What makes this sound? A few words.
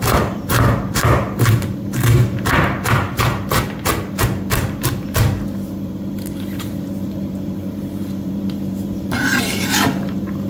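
knife chopping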